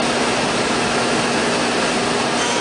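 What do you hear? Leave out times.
A jointer running and planing the edge of a walnut board pushed across its cutterhead: steady, loud machine noise with the hiss of cutting.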